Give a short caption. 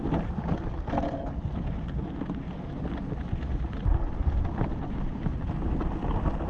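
Mountain e-bike rolling down a bumpy grass slope: wind rushing over the microphone, the tyres swishing through the grass, and frequent short knocks and rattles from the bike jolting over bumps.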